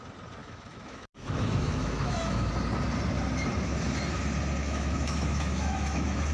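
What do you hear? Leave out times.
Diesel tractor unit of a container truck running as it manoeuvres to couple to a container trailer.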